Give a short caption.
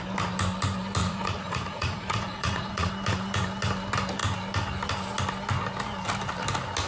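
A mini makeup-brush washing machine runs with a brush standing in its soapy tub: a steady small-motor hum under a fast, uneven clicking rattle.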